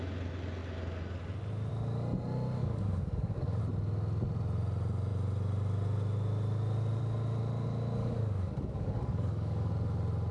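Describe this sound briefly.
Honda CB500X's parallel-twin engine running while riding, with steady wind noise.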